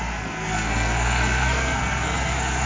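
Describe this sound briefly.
Diesel tractor engines straining under heavy load as two tractors chained together pull against each other in a tug-of-war.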